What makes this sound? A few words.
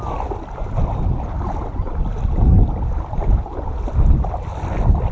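wind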